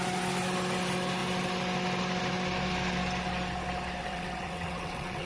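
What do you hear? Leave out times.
Toyota 1ZZ-FE 1.8-litre VVT-i inline-four petrol engine idling steadily, heard up close in the open engine bay.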